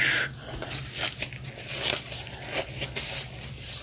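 A foil hockey card pack wrapper being torn and crinkled: a short tearing sound at the start, then scattered crackles and ticks.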